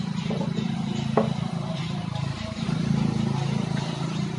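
Kirloskar Varsha single-cylinder diesel engine running with a steady low, pulsing beat, and one sharp metallic click about one and a half seconds in. The mechanic has diagnosed this engine's starting trouble as a worn cylinder bore and piston.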